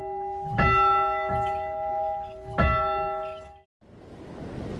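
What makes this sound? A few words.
bell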